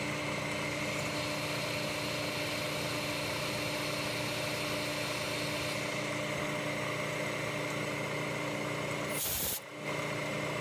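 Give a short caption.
Milling machine running steadily, a hum with a high whine, while a quarter-inch end mill cuts out a broken 8 mm bolt.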